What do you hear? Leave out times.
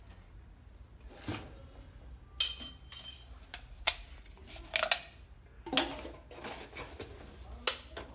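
Cordless drill driving a hole saw into a thin sheet-metal lid.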